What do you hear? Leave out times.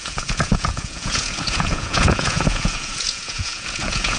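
Mountain bike descending a dirt and leaf-covered trail: the tyres crunch over the ground and the bike rattles and knocks over bumps.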